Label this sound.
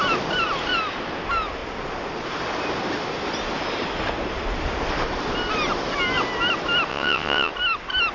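gull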